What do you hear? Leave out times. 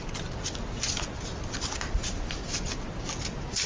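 A fairly new, still-stiff deck of playing cards being shuffled by hand: a scatter of faint card flicks and riffles.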